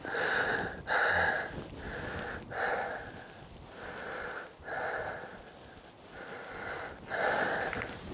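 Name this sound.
breathing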